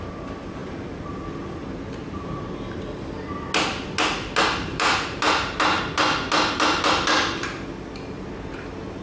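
About a dozen sharp hammer blows, quickening toward the end, each ringing briefly: the motorcycle's steering head bearing adjuster being tapped tighter.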